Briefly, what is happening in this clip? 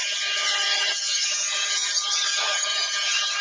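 Industrial thickness planer running with a steady high whine as a board feeds through its cutterhead.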